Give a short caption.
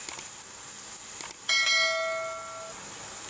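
Marinated chicken pieces sizzling in hot oil in a non-stick grill pan.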